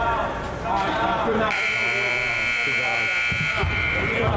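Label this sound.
buzzer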